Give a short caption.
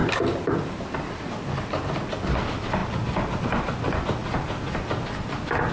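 Irwin one-handed bar clamp being tightened on a wooden desk joint.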